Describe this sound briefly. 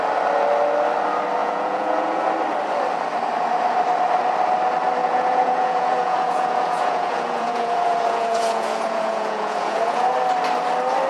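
Mercedes-Benz O530 Citaro city bus heard from inside while driving: its engine and drivetrain give a steady whine that slowly rises and falls in pitch with the bus's speed, with a few light clicks.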